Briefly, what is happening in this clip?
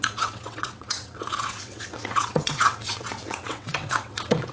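Several people chewing and biting into crispy fried chicken wings with a thin starch batter: frequent crisp crunches and wet mouth sounds.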